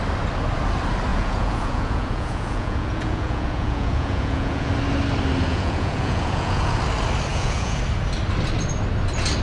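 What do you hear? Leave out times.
Loud road traffic of heavy diesel trucks and cars passing close by: a steady engine rumble with tyre noise, as a tractor-trailer hauling a shipping container rolls past.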